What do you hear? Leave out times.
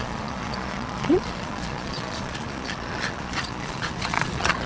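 Labrador and flat-coated retriever puppy running over dry grass.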